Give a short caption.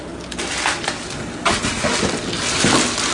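Bubble wrap rustling and crinkling in short bursts as hands dig through a packed cardboard box, with a few faint clicks.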